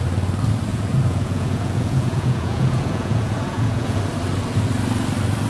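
A steady low engine rumble with a fainter hiss above it.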